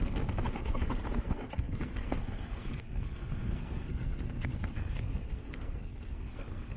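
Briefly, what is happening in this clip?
Mountain bike riding fast down a dirt forest trail: tyres rolling over dirt and roots and the bike rattling and knocking over bumps, with wind rushing over the camera microphone.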